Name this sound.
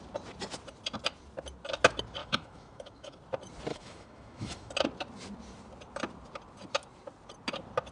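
spanner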